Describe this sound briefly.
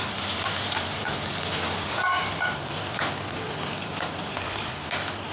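Squid pieces frying in hot oil in a non-stick pan with garlic and green chillies: a steady sizzle, stirred with a spatula.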